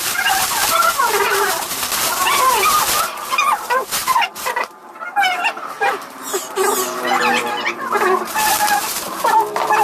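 Cellophane gift wrap crinkling and rustling as it is handled and pulled off a gift basket, in many quick crackles.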